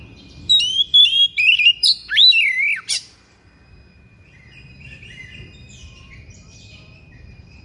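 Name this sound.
magpie-robin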